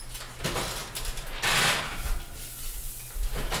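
Oven door being opened and handled, with a clattering scrape as a bamboo pizza peel slides a pizza in the oven.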